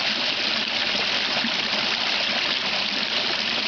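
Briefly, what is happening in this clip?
Small creek waterfall: water pouring steadily over a rock and splashing.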